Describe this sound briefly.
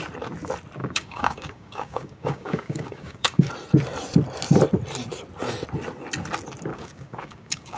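A person eating close to the microphone: crunchy bites and chewing, with many quick mouth clicks throughout.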